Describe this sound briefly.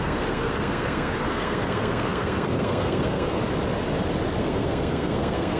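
Steady rushing of a small creek cascading over rocks, an even, unbroken water noise.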